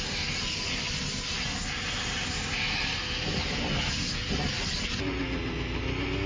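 Vacuum cleaner running with its hose sucking up dirt and debris from the floor around a toilet flange, a loud steady hiss. The suction cuts out about five seconds in, leaving a lower steady hum.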